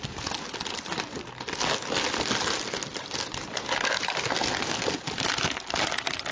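Aluminium foil wrapping of a chocolate Easter egg crinkling and rustling as hands dig around inside it, with a dense, irregular crackle. Near the end the small plastic bag holding the egg's surprise crinkles as it is pulled out.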